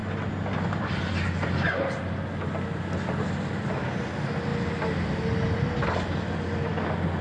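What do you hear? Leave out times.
Caterpillar hydraulic excavators' diesel engines running steadily under load, with knocks and clatter of broken concrete being scooped and dropped by the buckets at irregular moments.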